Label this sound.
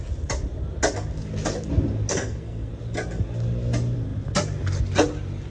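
clicks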